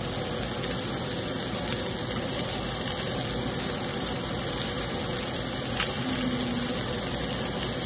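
Sliced onions, green peppers and shredded pulled pork sizzling steadily in a hot frying pan, with a few faint pops.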